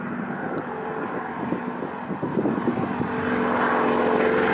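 North American AT-6 Texan's nine-cylinder Pratt & Whitney R-1340 radial engine and propeller on a low pass toward the listener: a steady drone that grows louder from about three and a half seconds in as the plane closes.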